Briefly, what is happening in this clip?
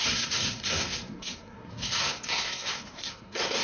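Paper air-fryer liner crinkling and rustling in irregular bursts as it is handled and set into the air fryer basket.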